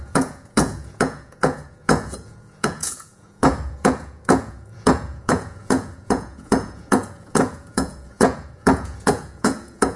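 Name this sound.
hatchet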